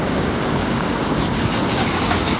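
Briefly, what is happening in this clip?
Road traffic passing close by: a steady rumble of engines and tyres as cars and a larger vehicle drive past.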